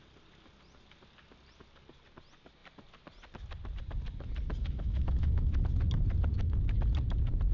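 Quick, evenly spaced footfalls of running shoes striking an asphalt road during an uphill sprint, growing louder. From about halfway a loud low rumble joins in and becomes the loudest sound.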